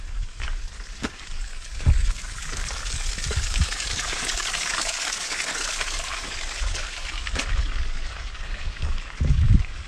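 A small trickle of water spilling from the hillside and splashing onto rocks, growing louder about one and a half seconds in, strongest in the middle and fading near the end, with footsteps crunching on a dirt trail.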